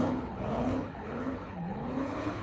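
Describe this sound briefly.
A car doing donuts in its own tyre smoke: the engine is revved up and let off over and over.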